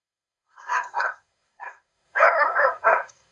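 A dog barking in short barks about half a second in: a pair, a single small one, then a quick run of three.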